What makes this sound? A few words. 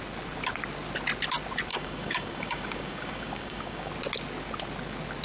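computer mouse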